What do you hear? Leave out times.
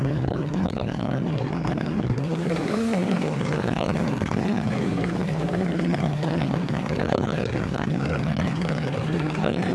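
Work boat's engines running steadily under heavy wind and sea noise.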